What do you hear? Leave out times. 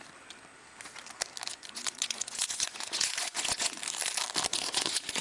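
Foil wrapper of a trading card pack crinkling and tearing as it is opened by hand.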